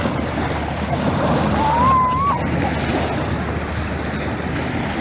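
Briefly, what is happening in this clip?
Small waves washing onto a shingle beach, with wind on the microphone.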